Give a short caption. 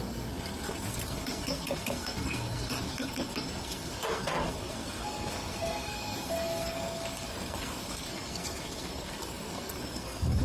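Large pot of biryani rice cooking in meat broth at a hard, foaming boil over a gas burner: a steady bubbling, rushing noise.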